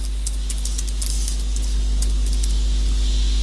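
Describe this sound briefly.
Computer keyboard typing: a quick run of light key clicks.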